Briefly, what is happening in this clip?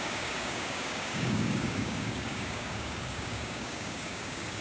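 Heavy rain falling steadily, with a deep rumbling that swells up and dies back several times.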